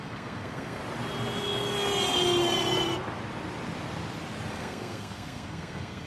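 City street traffic noise, with a vehicle passing close about one and a half seconds in, its whine stepping down in pitch as it goes by.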